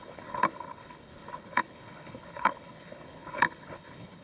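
A few sharp clicks and taps from hands handling a fishing rod and its line, about one a second and four in all, with little else between them.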